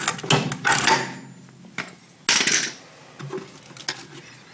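Heavy-duty plumbing pliers working a refrigerator compressor's mounting pin, metal clanking on metal. A quick run of sharp clicks and knocks comes in the first second or so, then a short scrape about two and a half seconds in.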